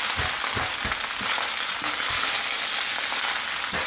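Fried rice and vegetables sizzling steadily in a hot pan, with scattered knocks and scrapes as the rice is stirred.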